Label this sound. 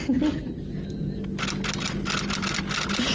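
typing sound effect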